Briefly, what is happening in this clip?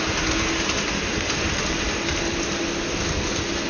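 KATO N-gauge model train running on layout track: a steady whirr from the motor under the hiss and rattle of the wheels on the rails.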